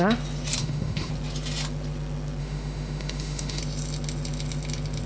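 Soft wet dabbing and brushing as a basting brush spreads oil over a hot marinated whole chicken in an air fryer basket, with a faint fine crackle from about halfway.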